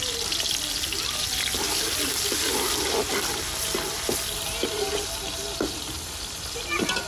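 Sliced onions sizzling and crackling as they fry in hot ghee in a metal karahi. A ladle stirs through them, with a few sharp knocks of the ladle against the pan in the second half.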